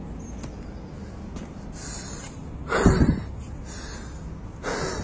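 A person breathing hard and puffing. The loudest exhale comes about three seconds in and falls in pitch, and another puff follows near the end. The breathing is that of someone winded from climbing steps.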